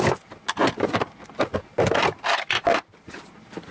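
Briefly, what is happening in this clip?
Clear plastic drawer-organiser trays being set down and slid into place in a drawer.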